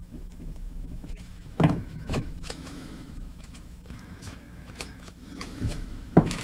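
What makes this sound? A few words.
card pack wrapper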